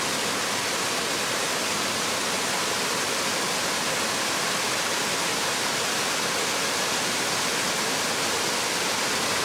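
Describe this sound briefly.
Waterfall cascade rushing steadily, white water pouring over rock in an even, unbroken noise.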